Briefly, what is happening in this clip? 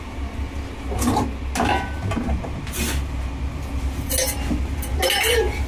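Several short knocks and clinks of objects being handled.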